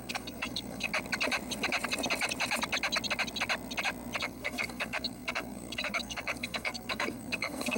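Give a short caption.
Feathered red-breasted nuthatch nestlings in the nest cavity, close to the microphone, keeping up a continuous rapid chatter of short calls.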